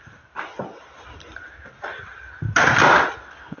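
A foot catching on clutter on a wooden floor: a loud, short scraping clatter about three seconds in as the walker trips, after a few faint knocks and shuffles.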